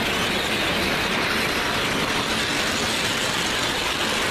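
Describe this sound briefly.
O scale model trains rolling along the layout's track: a steady, even rumble of wheels on the rails.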